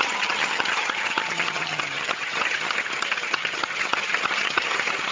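Large concert audience applauding: a dense, steady clatter of many hands clapping.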